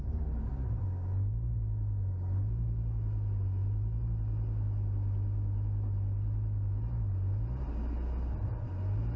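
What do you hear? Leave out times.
Audi Sport Quattro S1's five-cylinder engine, heard from inside the cabin.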